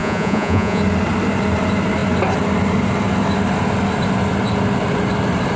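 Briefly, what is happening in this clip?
Hitachi ZX210 hydraulic excavator running steadily while it digs, with its diesel engine and hydraulics under load and a steady whine over the engine.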